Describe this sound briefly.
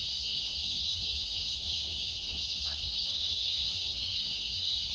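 Steady high-pitched insect chorus buzzing continuously.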